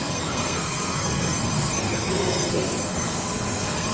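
Electric heat gun running steadily, its fan blowing hot air into the end of a PVC pipe to soften it.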